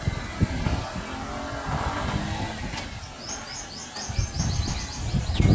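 A bird calling in a rapid run of short, high repeated notes from about three seconds in, over a low rumbling background. A few dull low thumps come near the end and are the loudest sounds.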